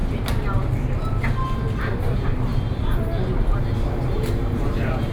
中山區中庄里, Taipei city - soundwalk
Walked across the park from convenience store, Traffic Sound, Binaural recordings, Zoom H4n+ Soundman OKM II
Taipei City, Taiwan, 15 February 2014